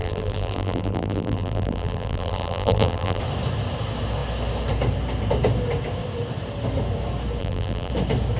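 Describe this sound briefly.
Train running along the line, heard from inside the carriage: a steady rumble of wheels on rail.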